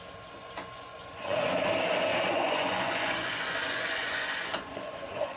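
Wood lathe running with a steady whine. About a second in, a twist drill bit in the tailstock chuck starts boring into the spinning myrtle wood, a loud cutting noise that drops to a softer level near four and a half seconds in.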